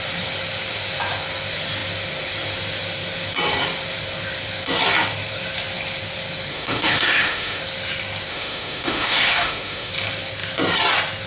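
Boondi droplets of gram-flour batter sizzling steadily as they deep-fry in hot oil in a metal kadai. A perforated ladle stirs through them, knocking and scraping against the pan about five times.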